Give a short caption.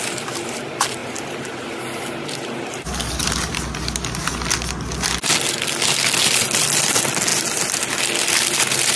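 Clear plastic bag crinkling as hands handle it and slide a canvas pouch inside.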